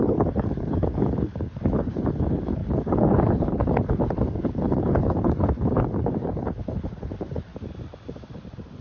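Wind buffeting the microphone in uneven gusts, dying away over the last few seconds.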